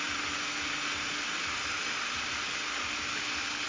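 Electric food processor running steadily on low, blending a green chili-and-herb zhug paste while oil is added, with a steady low hum under the whirring.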